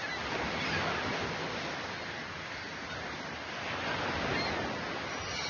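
Ocean surf washing in, a steady rushing noise that swells and ebbs twice, then cuts off suddenly near the end.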